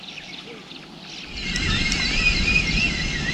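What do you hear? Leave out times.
Songbirds singing.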